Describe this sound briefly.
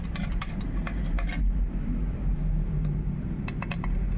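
Small metallic clicks and clinks, scattered irregularly, as a steel bolt and washer are threaded by hand into a newly set rivnut on a bike frame's bottle cage mount, over a steady low hum.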